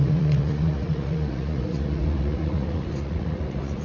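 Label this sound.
car engine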